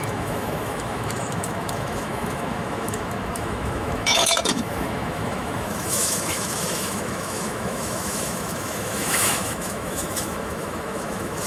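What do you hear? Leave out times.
Dry fallen leaves rustling and crunching in separate bursts under footsteps and handling.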